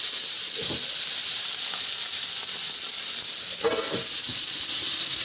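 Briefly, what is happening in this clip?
Vegetables sizzling as they fry in oil in a kadai.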